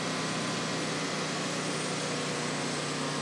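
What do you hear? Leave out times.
Small petrol engine of a Frontier OS35 portable bandsaw sawmill running steadily at high speed.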